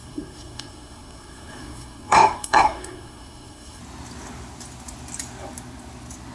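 Two sharp clinks about half a second apart, near the middle, from a glass jar of pepperoncini peppers and the fork used to lift them out over a slow cooker's crock. Otherwise only faint small clicks and taps.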